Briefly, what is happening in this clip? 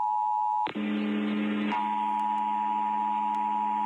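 Emergency Alert System two-tone attention signal (853 and 960 Hz together) played steadily through a portable radio's speaker. It announces the statewide required monthly test.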